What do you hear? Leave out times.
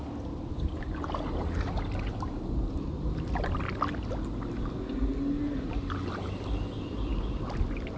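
A kayak on calm water: small splashes and trickling around the hull, with scattered light clicks and knocks, over a steady low rumble of wind on the microphone.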